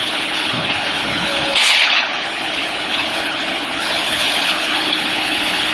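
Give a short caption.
Caterpillar excavator demolishing a brick building: its diesel engine runs steadily while wood, brick and debris crack and crash as the attachment tears into the structure.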